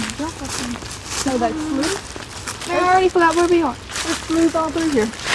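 Indistinct women's voices talking, over footsteps crunching through dry leaf litter.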